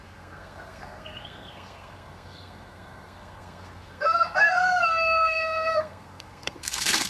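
A rooster crowing once: a single call of nearly two seconds that rises at the start and then holds level. A small bird chirps faintly before it, and crunching sounds start near the end.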